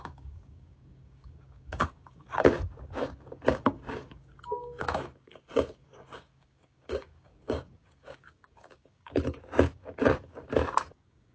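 Crisp whole-wheat sablé cookies being bitten and chewed: a string of irregular crunches that stops about a second and a half before the end.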